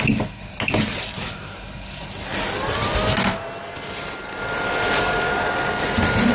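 A 3D printer's rotary control knob clicks a few times as the bed temperature is set. As the heated bed starts heating, a faint whine from the printer rises in pitch and settles into a steady tone, with one sharp click about three and a half seconds in.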